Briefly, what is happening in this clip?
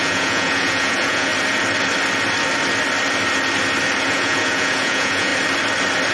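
Metal lathe running while a boring bar cuts a recess inside a round metal workpiece: a loud, steady machining noise with a steady high tone through it.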